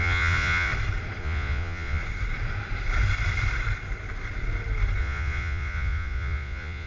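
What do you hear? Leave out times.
Wind buffeting a GoPro's microphone during a downhill ski run, a steady low rumble with the hiss of skis sliding on packed snow.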